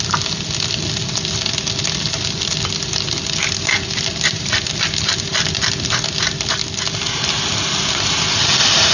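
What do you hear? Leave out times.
Rice frying in butter in a hot cast iron skillet, sizzling while a spatula scrapes and taps against the pan.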